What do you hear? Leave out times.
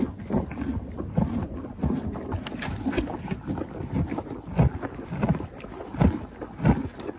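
Horses eating hay close up.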